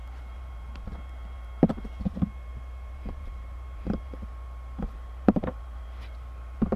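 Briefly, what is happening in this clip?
Irregular short taps and knocks as a straight metal blade is pressed down through blue modelling clay onto a wooden board, trimming the clay. A steady low hum runs underneath.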